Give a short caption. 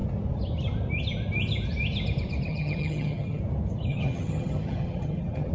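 Songbirds chirping: a few short calls.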